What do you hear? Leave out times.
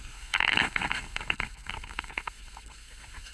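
Footsteps and knocks on a loose rocky path.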